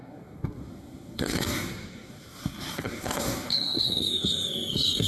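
Consumer fireworks going off: a quick volley of sharp bangs about one and a half seconds in and another about three seconds in. From near four seconds on comes a string of high whistles, each falling in pitch, among sharp cracks.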